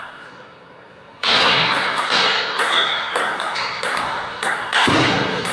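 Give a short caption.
Table tennis rallies: the ball clicking off the bats and bouncing on the table in quick succession.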